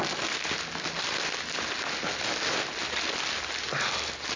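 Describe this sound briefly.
Plastic mailing bag and black plastic wrapping crinkling and rustling as a parcel is pulled at and worked open by hand.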